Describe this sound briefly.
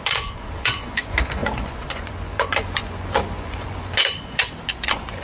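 Irregular light metallic clicks of a ratchet wrench and socket on wheel bolts.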